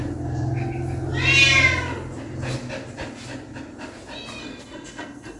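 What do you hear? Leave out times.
A young puppy whining.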